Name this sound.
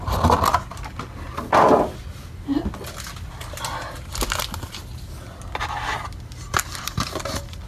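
booster pack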